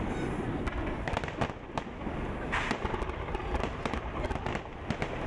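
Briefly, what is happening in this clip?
Aerial fireworks shells bursting in quick, irregular succession: many sharp bangs and crackles over a continuous low rumble of booms.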